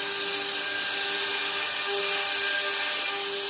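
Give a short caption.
CNC router's HQD air-cooled spindle running at high speed while engraving a sheet, a steady whine with several higher tones over a strong hiss of cutting and dust extraction.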